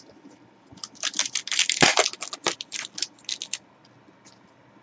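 A stack of trading cards handled and flicked through by hand: a quick run of short, crisp card snaps for about three seconds, with one louder snap in the middle.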